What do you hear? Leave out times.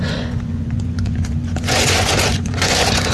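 Clear plastic sleeve crinkling in several short bursts as an A5 planner is slid out of it.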